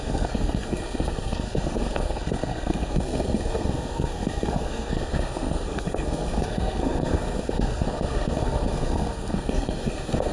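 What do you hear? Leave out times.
Thick, bubbling lava ambience: a continuous low bubbling with a steady stream of small pops and blips, the kind of sound a viscous liquid makes as gas bursts through it.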